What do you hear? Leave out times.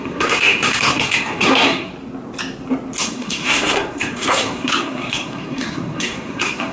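A person chewing a mouthful of crispy fried chicken and rice, close to the microphone.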